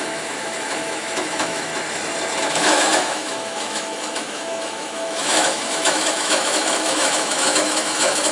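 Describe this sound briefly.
Horizontal metal-cutting band saw running steadily, its blade cutting through square steel tubing.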